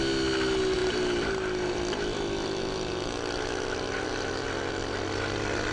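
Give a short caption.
Dirt bike engine running hard under the rider.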